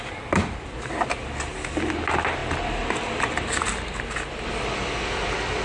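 Hands handling a smartphone and its cardboard packaging. There is one sharp knock about half a second in, then a few lighter clicks and taps of cardboard and accessories, over a low steady hum.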